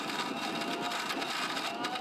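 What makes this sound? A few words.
vacuum cleaner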